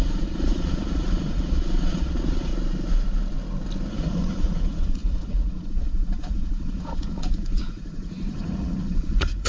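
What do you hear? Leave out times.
Dirt bike engine running steadily at low speed, heard from on board while riding a rough dirt track, with a low rumble throughout.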